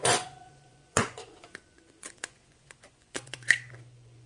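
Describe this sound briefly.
Sliced onions and green peppers sizzling in a nonstick skillet while a wooden spoon stirs them, tapping and scraping against the pan in a regular rhythm.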